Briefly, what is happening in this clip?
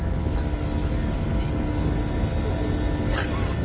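Boeing 737 jet climbing out just after takeoff, heard inside the cabin: a steady engine and airflow rumble with several steady engine tones.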